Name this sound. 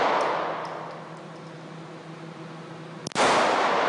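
pistol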